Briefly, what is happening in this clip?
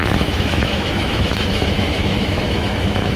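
OO-gauge model goods train, headed by a Hornby pannier tank locomotive, running on the track.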